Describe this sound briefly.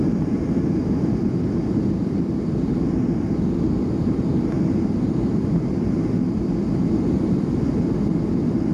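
Boeing 757 engines at takeoff power, heard from inside the cabin during the takeoff roll: a steady, loud, deep rumble.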